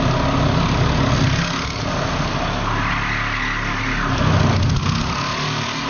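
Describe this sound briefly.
Handheld power tool cutting through a car's rusted sheet-metal roof, a loud steady cutting noise.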